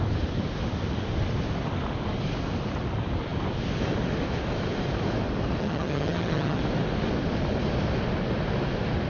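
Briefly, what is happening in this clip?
Loud, steady wind noise on the microphone of a camera moving along a road, an even rushing strongest in the low end with no breaks.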